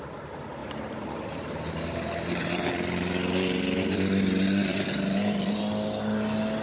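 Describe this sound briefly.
Motor traffic passing on the road alongside.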